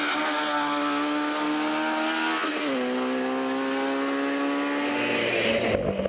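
Ford Escort Mk1 race car's engine running hard at high revs, holding a steady note that steps down in pitch about two and a half seconds in. Near the end a second race car passes close by with a louder, deeper rumble.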